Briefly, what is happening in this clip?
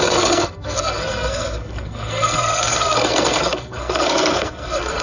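Small electric motor of an RC scale crawler, a WPL 370 driving a two-speed gearbox, whining in spurts as the throttle is worked. The pitch rises and falls with motor speed, with short breaks between pushes. The gearbox is one the owner says has major issues.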